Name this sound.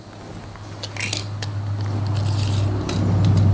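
tape measure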